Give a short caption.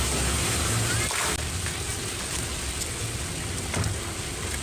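Hand and small trowel working loose potting soil in a plastic basin: short scraping, rustling strokes.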